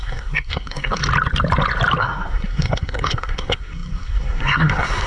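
Sea water sloshing and gurgling against a camera held at the waterline, with a constant low rumble and many sharp ticks of small waves slapping the housing.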